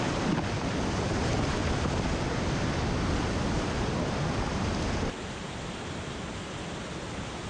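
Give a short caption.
Whitewater rushing through a rocky boulder rapid, a steady noise of churning water.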